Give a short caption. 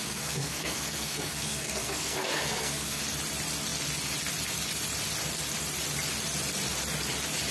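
Coated chicken pieces deep-frying in oil in a wok, a steady crackling sizzle.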